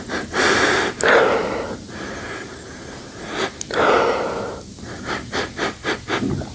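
A person sniffing a chili pepper held under the nose: two long breaths in through the nose, then a quick run of short sniffs near the end.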